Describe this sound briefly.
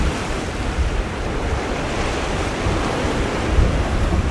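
Waves breaking and surf rushing, with wind buffeting the microphone and boat engines running through the inlet.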